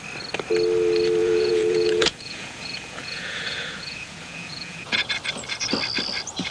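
Landline telephone dial tone, a steady two-note hum lasting about a second and a half, cut off by a click as the handset is hung up. Crickets chirp faintly behind it, and near the end come a few light clicks and taps.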